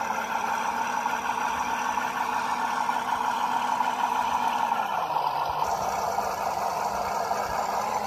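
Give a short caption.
WPL B36 Ural RC model truck crawling up a rocky dirt slope: its drive runs with a steady engine-like hum and whine that shifts in pitch a few times as the throttle changes.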